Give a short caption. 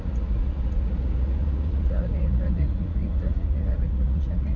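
Steady low rumble of a car's engine and tyres heard from inside the cabin as it drives slowly.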